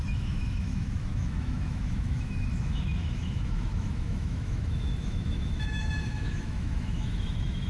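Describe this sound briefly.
Wind buffeting the microphone as a steady low rumble, with short high chirps here and there.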